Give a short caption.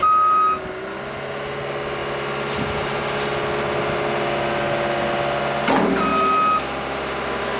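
Cat 297C compact track loader's diesel engine running as the machine is driven, its pitch shifting up and down several times.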